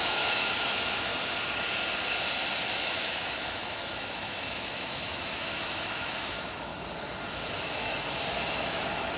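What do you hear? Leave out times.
USAF F-35A Lightning II's Pratt & Whitney F135 turbofan running at taxi power as the jet rolls past close by.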